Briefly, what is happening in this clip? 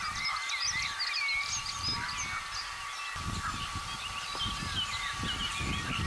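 Outdoor birdsong: many small chirps and trills from several birds, faint and scattered throughout.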